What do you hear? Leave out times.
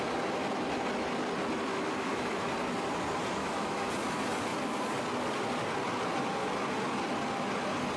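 Spray drying machine running: a steady, loud whir of its fans and motors, with faint steady humming tones underneath.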